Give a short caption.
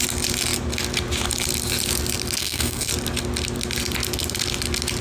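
Clear plastic wrap being peeled and crinkled off small nail-gel jars by hand.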